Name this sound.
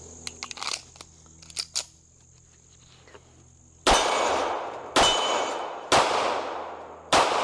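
pistol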